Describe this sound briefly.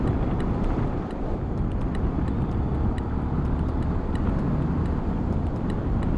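Motorcycle riding at steady road speed: the engine runs evenly under a steady rush of wind and road noise.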